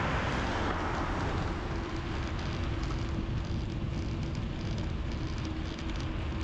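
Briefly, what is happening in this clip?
Wind rushing over a handlebar-mounted action camera's microphone on a moving bicycle, a steady rumble.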